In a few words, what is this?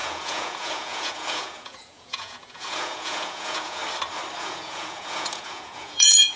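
bottom bracket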